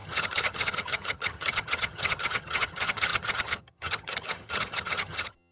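iPhone on-screen keyboard clicking rapidly as text is typed, several key clicks a second. There is a brief break at about four seconds, and the clicks stop abruptly about a second and a half before the end.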